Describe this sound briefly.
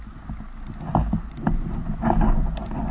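Underwater sound heard through an action camera's housing: scattered clicks and crackling, with low rumbling swirls of moving water and knocks.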